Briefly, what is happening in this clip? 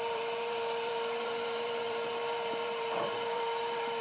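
Band saw running with its blade cutting through a thick wooden block: a steady machine hum over the hiss of the cut, changing abruptly a few times.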